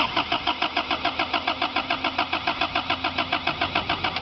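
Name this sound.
car starter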